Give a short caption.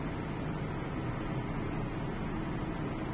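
Steady rumble inside an MTR K-Train car as the train pulls away from the platform.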